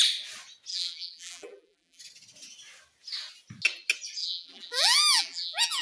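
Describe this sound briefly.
Indian ringneck parrot calling.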